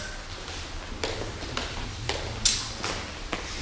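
Scattered short taps and scuffs of fencers' footsteps on a sports hall floor, about six at irregular intervals, over a steady low hum of the hall.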